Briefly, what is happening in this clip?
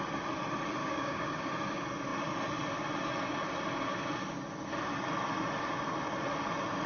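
Handheld gas torch on a canister burning with a steady hiss, its flame heating the broken end of a chainsaw starter's recoil spring so it can be bent into a hook without snapping.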